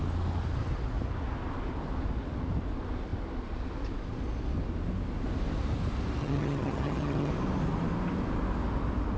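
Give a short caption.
Steady city road traffic heard from a moving bicycle: cars running in the lanes alongside, with a low rumble throughout.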